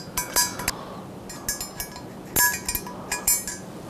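Small metal valve spring seats clinking as they are set down into the valve pockets of a cylinder head with a small magnet: a string of sharp, light clinks, the loudest about two seconds in.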